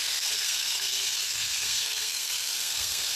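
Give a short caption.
Buthai (sardines) sizzling steadily as they fry in hot oil in a pan, with a few light knocks and scrapes of a metal spatula turning them.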